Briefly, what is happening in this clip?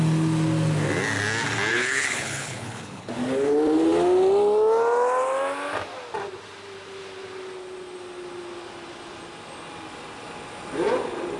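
Supercar engines accelerating hard, the note climbing in pitch through several quick gear changes.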